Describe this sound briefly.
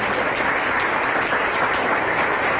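Audience applauding.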